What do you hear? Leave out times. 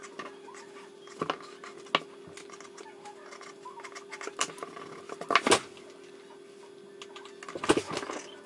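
Pencil scratching on paper in quick, uneven strokes as a portrait is sketched.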